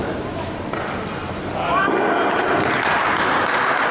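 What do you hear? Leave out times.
Players and spectators calling out in an ice hall, rising to a louder stretch of voices mid-way.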